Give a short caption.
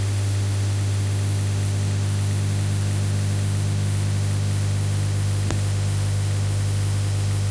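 Steady electrical hum with even hiss and no other sound: the noise floor of a transfer of silent 8mm film, which has no soundtrack.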